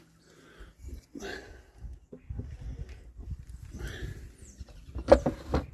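Handling noises as the plastic slide-out pest tray is drawn from under a Flow Hive and handled, over a low rumble of wind on the microphone. There is a sharp knock about five seconds in.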